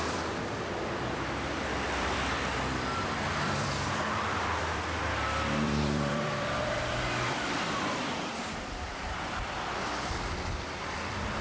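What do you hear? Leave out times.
Street traffic on wet roads.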